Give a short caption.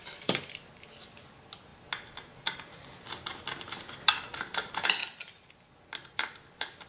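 Small screwdriver working the tiny screws out of a hard drive's platter clamp: a steady, irregular run of light metal clicks and ticks, with a few louder clinks along the way.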